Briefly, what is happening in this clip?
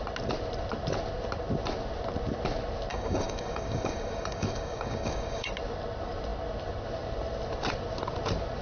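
Fixed-blade 80CrV2 bushcraft knife (Delta Whiskey Farnhawk) shaving a wooden stick.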